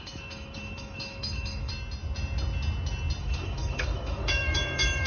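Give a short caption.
A steady low rumble with a few knocks as the gate arm is handled and fitted.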